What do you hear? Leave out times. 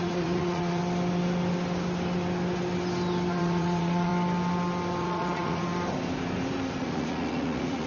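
CNC router-bit scroll saw cutting a curved profile through a thick wooden board: the spindle and its thin router bit run with a steady whine whose pitch steps down and up a few times.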